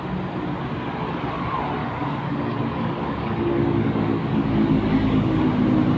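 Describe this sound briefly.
Road traffic.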